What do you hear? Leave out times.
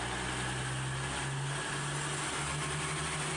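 Class 222 Meridian diesel multiple unit's underfloor diesel engines running steadily at the platform.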